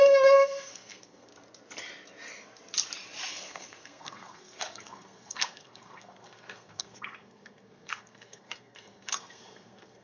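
A loud, steady pitched tone is held for about a second at the start and cuts off. Then comes irregular splashing, sloshing and dripping in a water-filled bathtub as action figures are pushed around underwater by hand, with small knocks against the tub.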